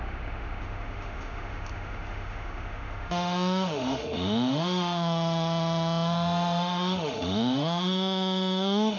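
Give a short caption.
Chainsaw at full throttle, its pitch falling toward idle and climbing back up again and again as the throttle is let off and squeezed. Before and after it there is steadier machine running.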